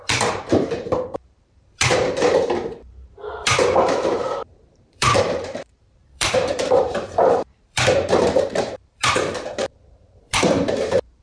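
Toy foam-dart pistol firing about nine times, a shot every second and a half or so, each a sharp snap followed by about a second of clatter as paper cups are knocked over and tumble, echoing in a small room.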